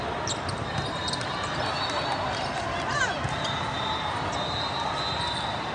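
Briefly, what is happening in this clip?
Busy indoor volleyball-hall din: a steady wash of many voices, with frequent sharp slaps of volleyballs being hit and bouncing off the courts throughout.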